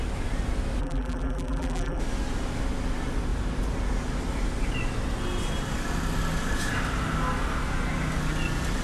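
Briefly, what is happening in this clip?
Busy street ambience: a steady low rumble with a faint hum and the faint voices of passers-by.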